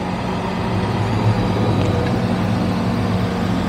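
Frezzer Pro 25L 12 V compressor cool box running, a steady low hum from its compressor and fan that is fairly modest, with road traffic noise mixed in. The compressor is running continuously while it pulls the box's temperature down.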